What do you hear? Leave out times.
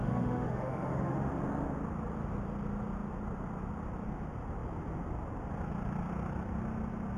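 Motorcycle riding in traffic: the engine running with its pitch rising and falling as the bike speeds up and slows, under steady wind noise on the microphone.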